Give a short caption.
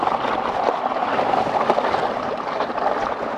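Mountain stream water rushing and gurgling close by, a steady churning sound.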